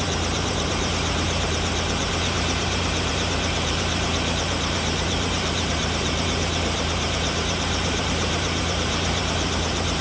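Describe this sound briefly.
Robinson R44 Raven II helicopter running steadily on the ground after landing, a constant engine and rotor hum heard from inside the cockpit.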